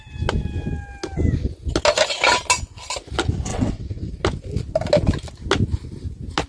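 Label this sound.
rooster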